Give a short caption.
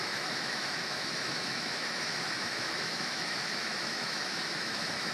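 Steady rushing noise of rain and wind.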